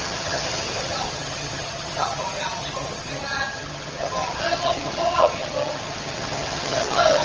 篤行十村, Magong City - under large trees
In large trees, Wind, Birds singing, Traffic Sound
Zoom H6+ Rode NT4
Penghu County, Taiwan, 23 October 2014